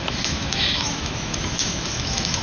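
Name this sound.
leaf rustling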